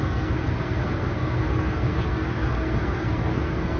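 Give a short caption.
Ride noise inside an Amfleet I passenger coach running at speed: a steady low rumble of wheels on rail with a faint constant hum.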